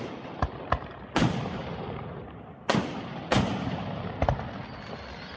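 Aerial firework shells bursting close overhead: about seven sharp bangs in six seconds, each trailing off in a rolling echo. A faint high whistle comes near the end.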